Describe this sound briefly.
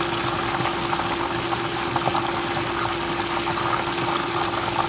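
Karaage (Japanese fried chicken) deep-frying in hot oil: a steady, dense sizzle and crackle of bubbling oil, with a steady hum underneath.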